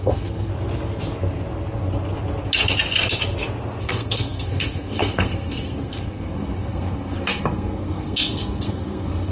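Cat's claws clicking and scratching on a wooden shelf as it paws at it from its back, with a quick cluster of sharp clicks about two and a half seconds in and single clicks after that.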